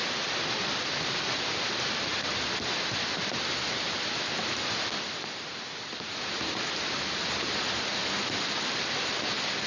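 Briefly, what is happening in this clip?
Steady rain falling on bare ground: a continuous hiss with individual drops splatting through it. The sound drops away briefly a few times.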